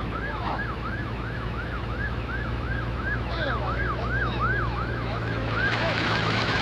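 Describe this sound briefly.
Emergency vehicle siren in a fast yelp.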